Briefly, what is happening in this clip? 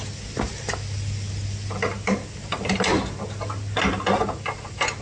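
Scattered knocks and clanks of metal parts being handled.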